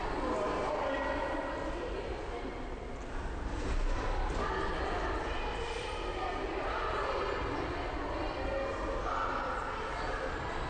pirmasens, dynamikum, aufgang und foyer unter glasdach
mittags im foyer einer umgebauten ehemaligen schuhfabrik - jetzt science center dynamikum, eine schülergruppe verlässt die ausstellung über einen langen treppenaufgang unter einem grossen glasdach
soundmap d
social ambiences/ listen to the people - in & outdoor nearfield recordings